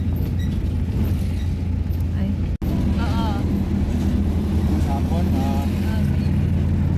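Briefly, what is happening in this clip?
Vehicle engine and road noise heard from inside the cabin while driving, a steady low drone.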